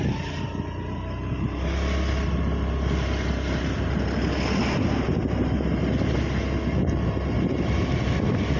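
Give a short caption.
Motor scooter engine pulling away from slow riding.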